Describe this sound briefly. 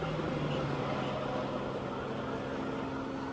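A siren wailing slowly up and down over constant background noise.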